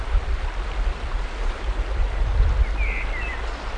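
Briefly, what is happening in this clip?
Lech river water flowing steadily past a rock shelf at its edge, an even rush.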